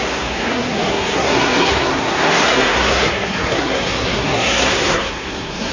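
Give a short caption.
Ocean surf breaking on the shore, the wash swelling in several surges. Faint sliding calls of South American sea lions sound underneath.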